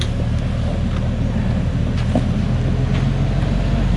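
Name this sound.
truck engine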